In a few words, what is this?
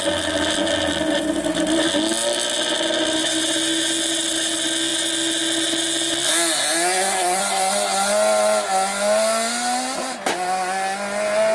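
car engine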